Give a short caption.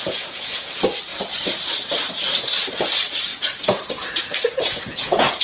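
A dog whining in short whimpers and yips, with many quick clicks of its claws on a hardwood floor as it moves about.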